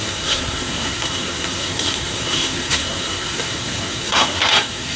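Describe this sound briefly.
Kitchen clatter of steel pots, lids and utensils on a gas stove: several short knocks and clinks.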